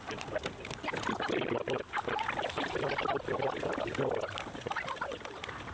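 Sweet potato slices sizzling and crackling on a hot Blackstone flat-top griddle in a little water and steam, with scrapes and clicks of metal spatulas on the steel cooktop as the slices are turned.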